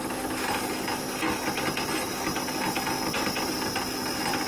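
Technics RS-676 cassette deck's capstan flywheel running with the deck turned on its side: a faint steady hum with light mechanical noise and a couple of soft clicks. The flywheel is noisy here probably because it is not meant to run on its side.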